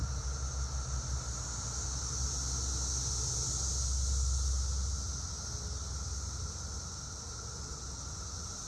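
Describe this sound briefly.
Dense, steady chorus of many periodical cicadas, with a high buzzing band over a lower hum.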